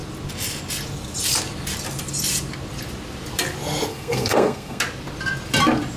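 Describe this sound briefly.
Electric drill on low speed at full trigger, spinning a cylinder hone whose stones scrape the WD-40-wetted wall of a Toyota 7A-FE cylinder as it is worked rapidly up and down to cut a 45-degree crosshatch.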